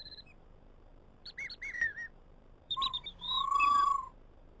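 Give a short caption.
Birdsong played back by the Amiga 500 demo.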